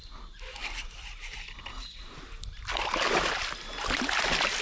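Hooked traíra thrashing and splashing at the water surface as it is fought on a bent rod, the splashing loudest about three seconds in.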